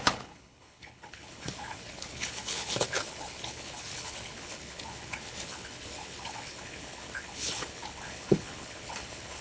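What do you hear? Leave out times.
Thick pepita-based egusi soup sizzling and bubbling as it simmers in a stainless steel pot, with a spatula scraping through it and scattered clicks and knocks against the pot as it is stirred.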